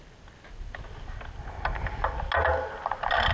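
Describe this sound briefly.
Mountain bike starting to roll on a rocky dirt trail.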